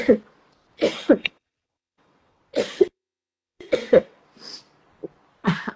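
A woman coughing and clearing her throat in about seven short, irregular bursts, heard through a recorded phone voice clip.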